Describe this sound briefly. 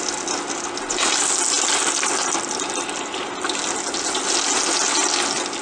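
Slices of luncheon meat sizzling steadily in hot oil in a stainless steel pan as they are pushed around with tongs.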